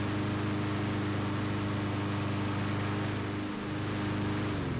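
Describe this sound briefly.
Briggs & Stratton flathead lawnmower engine running steadily at its governed speed, freshly adjusted upward by bending the governor spring linkage.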